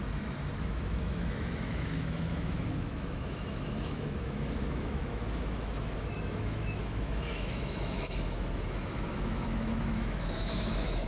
Ak, Bogotá, Colombia - Gasolinera Autopista 30
This is the only gas station that can be found in the San Miguel neighborhood, it is an open and comfortable space for the movement of cars. This gas station is located right on Highway 30, therefore, the fundamental sound found is loud traffic, on this highway all kinds of vehicles pass, especially those with heavy loads. The most recognizable sound signals of the place are the passage of ambulances, the passage of motorcycles and other vehicles. A lot of people gather in this space because there is a bus stop, but they cannot be heard because the sound emanating from the cars is louder. As a sound signal we find the noise that the pavement makes when it shakes when quite heavy vehicles pass, and also the sound of the metal covers of the aqueduct and the pipes that are under the gas station.